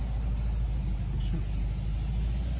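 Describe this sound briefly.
Steady low rumble of a vehicle's engine and road noise heard from inside the cabin while it moves slowly in traffic.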